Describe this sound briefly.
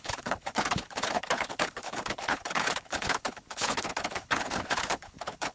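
Fingers rubbing and pressing wood glue into fiberglass mesh tape on a wooden bow stave: a busy, irregular run of small rubbing, smacking and clicking noises.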